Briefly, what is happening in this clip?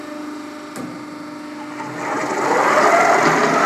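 Hydraulic ironworker with a CNC punching unit: the hydraulic pump hums steadily while the punch strikes through steel plate in a few sharp metallic bangs.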